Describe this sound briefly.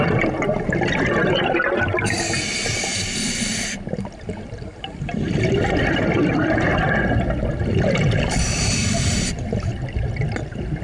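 Scuba diver breathing through a regulator underwater.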